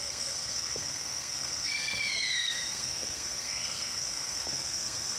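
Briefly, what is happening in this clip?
A steady, high-pitched insect drone.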